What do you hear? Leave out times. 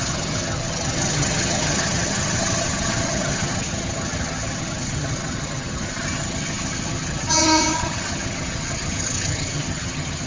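Diesel-electric locomotive and its passenger coaches passing.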